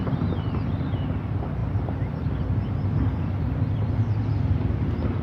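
Outdoor ambience: a steady low rumble with a few faint bird chirps.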